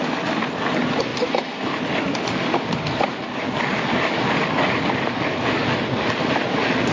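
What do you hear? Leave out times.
Mountain bike ridden fast over a rough dirt trail: steady tyre noise on loose ground with the bike rattling and scattered sharp clicks and knocks.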